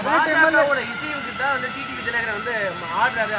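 A man speaking, with a thin steady tone in the background from about half a second in.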